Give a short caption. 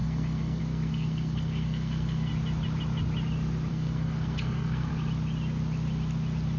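A motor running steadily in the distance, a low even hum.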